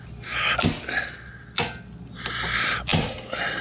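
Three sharp hammer blows with a metallic ring on the end of a screwdriver set in a stuck handlebar control-housing screw, knocking it loose.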